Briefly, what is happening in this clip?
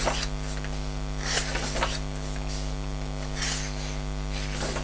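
Steady electrical mains hum, with faint soft rustles of the glossy pages of a printed manga volume being handled and turned, several times.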